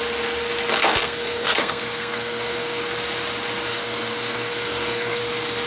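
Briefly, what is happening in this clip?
Bagless upright vacuum cleaner running steadily with a constant whine over its hiss as it is pushed across carpet, with a few brief clatters as small bits of debris are sucked up.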